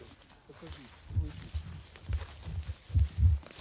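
Footsteps on a grassy, leaf-littered forest floor: dull, deep thumps at an uneven pace, with a faint voice in the background during the first second and a half.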